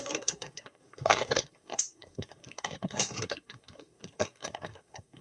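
A plastic bag of Pedigree dry dog food being handled, crinkling in faint, irregular crackles and rustles.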